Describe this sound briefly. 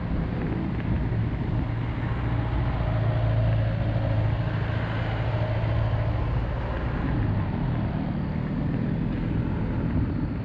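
Road traffic heard from a moving action camera: a steady rush of wind on the microphone over the hum of engines from jeepneys, motorcycles and cars.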